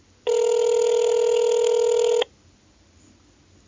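Telephone ringback tone of an outgoing call heard on speakerphone: one steady two-second ring about half a second in, then quiet. The number is ringing and has not yet been answered.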